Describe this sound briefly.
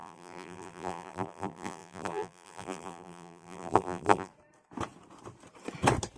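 Cardboard packaging box being picked up and handled, with irregular knocks, taps and light rustling.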